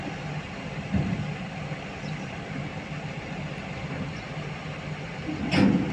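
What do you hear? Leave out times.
Heavy diesel engine of a SANY SCC550A crawler crane running steadily as the crane creeps along on its tracks.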